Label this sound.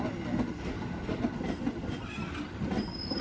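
train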